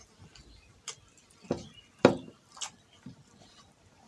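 Eating by hand: a handful of short, sharp clicks and smacks as fingers work rice on a steel plate and the food is chewed, the loudest a little past two seconds in.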